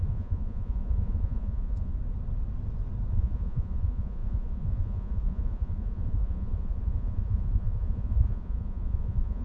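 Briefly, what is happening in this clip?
Steady drone of a new Mercedes-Benz Actros truck on the move: engine and road noise heard from inside the cab.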